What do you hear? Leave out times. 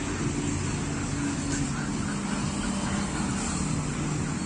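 A motor vehicle engine running steadily, with a low hum that drifts slightly in pitch.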